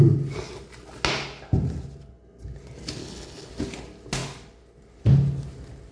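Plastic takeaway cups and a plastic bag being handled and set down on a counter: about five separate knocks with short rustles between them.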